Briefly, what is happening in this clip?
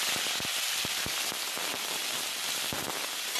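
Chopped onion sizzling in hot oil in a kadai as it goes in and is stirred with a metal slotted spatula: a steady sizzle.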